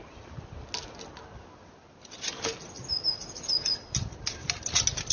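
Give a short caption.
Metal tools clicking and knocking against an old washing-machine motor as its shaft pulley is worked by hand with pliers.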